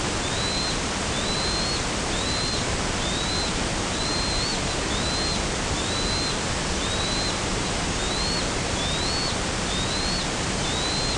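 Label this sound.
eagle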